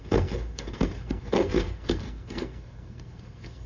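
A serrated knife blade scraping and cutting across the seal sticker of a cardboard box, in a run of short scratchy strokes that stops about two and a half seconds in.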